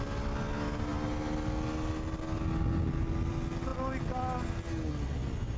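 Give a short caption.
A 2019 Yamaha YZF-R125's single-cylinder four-stroke engine pulls under acceleration while riding. Its pitch climbs through the revs and drops sharply at each of about four gear changes. Wind noise rushes steadily on the helmet microphone.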